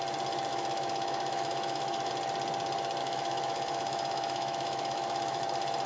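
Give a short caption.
Cine film projector running.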